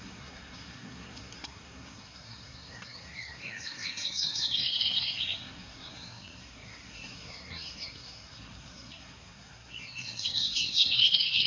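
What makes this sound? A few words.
RC car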